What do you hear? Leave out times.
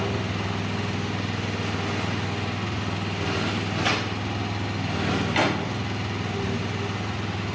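The 13.5 hp Briggs & Stratton engine of a stand-up mini skid steer loader running steadily while the machine is driven and its bucket worked.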